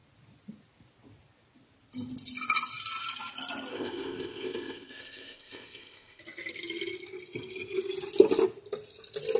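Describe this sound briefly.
Orange drink being poured from a bottle into a glass bottle: a watery pour whose pitch rises steadily as the bottle fills. A few light knocks come before it.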